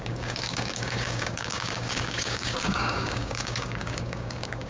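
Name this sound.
plastic bag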